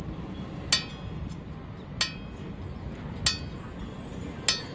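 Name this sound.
metal clink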